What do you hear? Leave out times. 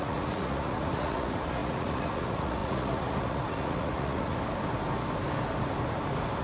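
Table tennis ball being hit back and forth in a rally.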